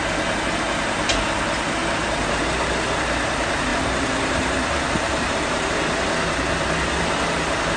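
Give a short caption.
Steady engine drone heard inside a farm machine's cab.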